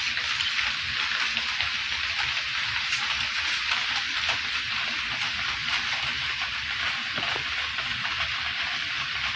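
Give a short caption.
Steady crackling rustle of kittens' paws scrabbling over a plastic-backed puppy pad in a plastic box, with a few sharp clicks.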